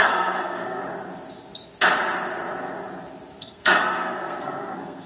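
Three shots from a Colt 1911 .45 semi-automatic pistol, fired at an even pace about two seconds apart, each with a long echoing tail. They are heard through a TV's speaker.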